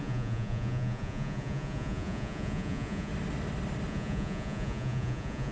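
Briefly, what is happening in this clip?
Ford 7.3 Powerstroke turbo-diesel V8 running at light, roughly quarter throttle while cruising, heard from inside the cab as a loud, steady low drone.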